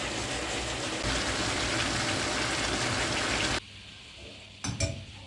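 Chicken strips, red pepper and onion sizzling as they are stir-fried in a frying pan. The sizzle cuts off suddenly about three and a half seconds in, and a short knock follows about a second later.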